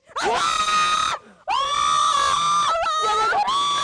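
A woman screaming in fright: two long, high, sustained shrieks, then shorter overlapping screams near the end.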